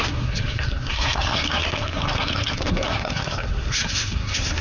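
Water and slush trickling and sloshing in a freshly augered hole in lake ice, with small clicks of ice chips and a single sharp thump about two and a half seconds in.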